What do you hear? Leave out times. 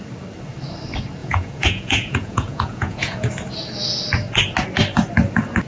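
Fork pricking a shortcrust pastry base in a metal baking tin: a quick, irregular run of faint light clicks as the tines pass through the dough and tap the tin.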